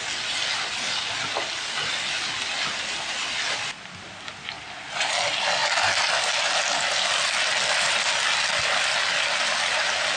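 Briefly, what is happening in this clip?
Diced tempeh in sweet soy sauce sizzling as it stir-fries in a nonstick pan.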